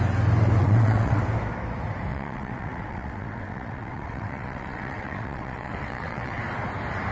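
Road traffic noise, steady, with a motor vehicle passing loudest about half a second in.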